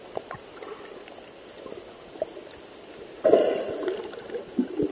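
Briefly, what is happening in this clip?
Muffled water noise picked up underwater: gurgling and sloshing in irregular swells, with scattered small clicks and knocks.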